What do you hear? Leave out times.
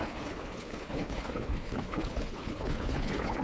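Mountain bike riding a dirt trail, heard from the bike: tyres rolling over dirt and dry leaves, the bike rattling and knocking over bumps, with a steady wind rumble on the microphone.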